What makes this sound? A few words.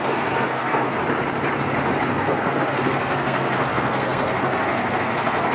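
tractor engine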